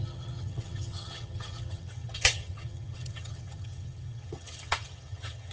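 Steady low hum in a dark empty room, with scattered faint clicks and two sharper knocks about two and a half seconds apart.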